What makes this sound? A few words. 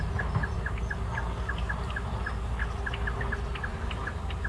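ticking rattle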